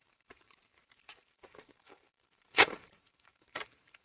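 Trading-card pack being opened by hand: a brief tearing rustle about three seconds in and a softer one just before the end, otherwise near silence.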